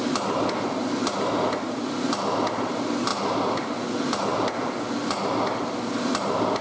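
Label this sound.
hammer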